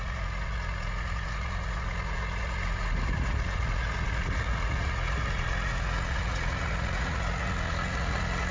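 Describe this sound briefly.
John Deere tractor's diesel engine running steadily under load as it pulls a potato digger, growing louder as it comes closer.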